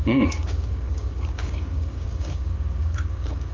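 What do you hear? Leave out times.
Small scattered clicks and crackles of eating: fingers pulling apart a cooked quail and picking at food, with mouth noises.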